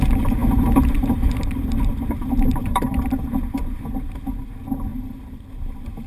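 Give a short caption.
Water rushing and splashing along the hull of a Laser II sailing dinghy heeled over at speed, with a heavy low rumble of wind on the microphone.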